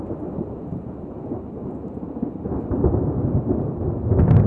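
Thunder rumbling from a supercell thunderstorm, swelling about three seconds in and loudest near the end with a brief sharp crack.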